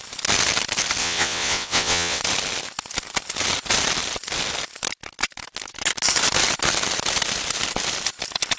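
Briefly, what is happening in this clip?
Drill press bit cutting through a metal part, a dense crackling and grinding as metal chips curl off the cutting edge. The sound drops out briefly a few times.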